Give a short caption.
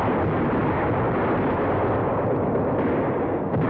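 Naval gunfire and shell explosions merging into one loud, unbroken din of bombardment on an old 1940s newsreel soundtrack. It starts abruptly at the opening.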